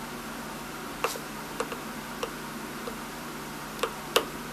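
Light metallic clicks of a thin steel rod and small parts against a Mossberg 183T shotgun bolt as it is worked apart by hand: about seven faint, irregular ticks, the sharpest near the end.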